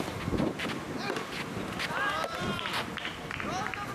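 Soft tennis rally: several sharp pops of the soft rubber ball struck by rackets, mixed with players' running footsteps and short calls on the court.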